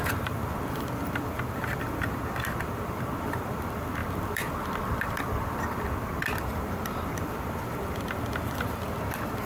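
Light clicks and taps of thin aluminum parts as a miniature folding twig stove's panels and slotted cross pieces are fitted together by hand: a few scattered clicks over a faint background, the sharpest about halfway through.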